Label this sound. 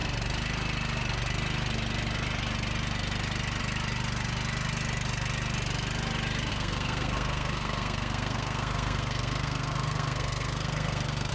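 lawn tractor engine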